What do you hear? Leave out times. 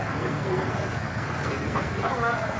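Busy street-market ambience: indistinct chatter of several people over the steady low hum of a motor vehicle's engine.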